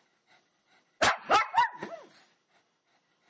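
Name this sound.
dog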